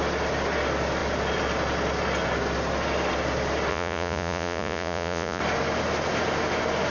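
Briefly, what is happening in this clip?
Interior noise of a truck cab on the move along a dirt road: a steady, loud engine drone under rumbling road noise.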